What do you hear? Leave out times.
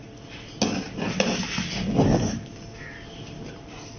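Metal spoon scraping and clinking against a metal cooking pot while mixing cooked biryani rice, in three bouts.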